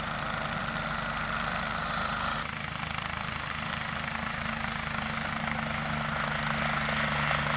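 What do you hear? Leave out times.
UH-72 Lakota twin-turbine helicopter coming in low and hovering.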